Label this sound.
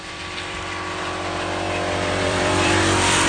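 SUV engine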